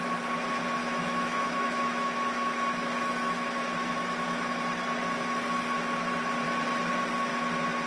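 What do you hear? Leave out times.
Metal lathe running at steady speed with a constant whine, its three-jaw chuck spinning a rod while a twist drill bores a hole into the rod's end.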